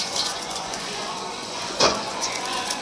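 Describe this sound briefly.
Water sloshing and splashing in a steel wok as it is rinsed with a metal ladle.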